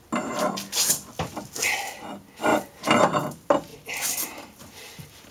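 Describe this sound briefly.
A steel pipe worked as a lever against a car's front suspension: scattered metal-on-metal clanks, knocks and scrapes as the lower ball joint is pried loose from the steering knuckle.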